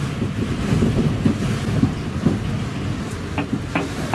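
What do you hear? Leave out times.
Gusty wind buffeting a Class C motorhome.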